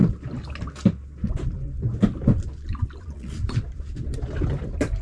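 Water dripping and splashing with irregular small clicks and knocks, over a steady low hum.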